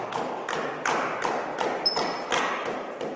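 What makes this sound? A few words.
table tennis ball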